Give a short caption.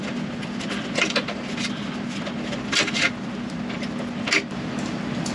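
Pliers working a spring clip off a steel clevis pin on a motorcycle's rear brake linkage.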